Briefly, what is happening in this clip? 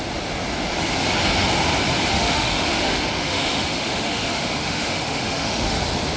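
Strong wind buffeting the microphone with a low rumble over the rush of waves breaking on rocks, swelling and easing in gusts.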